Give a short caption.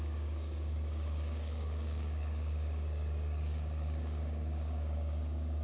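Passenger train coaches rolling slowly past over a loud, steady low hum of running machinery.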